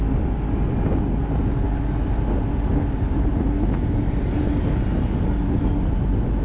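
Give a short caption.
Motorcycle engine running at a steady cruising speed, its note holding even, with wind rumbling on the microphone.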